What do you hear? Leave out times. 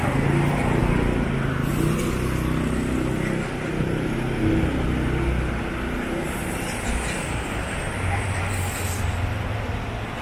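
City street traffic: vehicle engines running low and steady.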